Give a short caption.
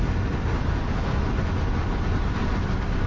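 Cab noise of a 1989 Winnebago Superchief motorhome cruising at highway speed: its Chevy 454 big-block V8 running steadily along with tyre and road noise.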